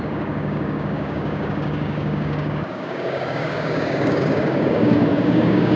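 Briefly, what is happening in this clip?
Diesel locomotive hauling the Soyuz rocket on its rail transporter: a steady engine hum with rail noise.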